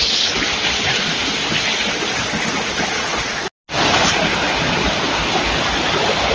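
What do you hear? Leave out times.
Small waterfall cascading over rocks, a steady rush of falling and splashing water. It comes in three stretches separated by abrupt cuts.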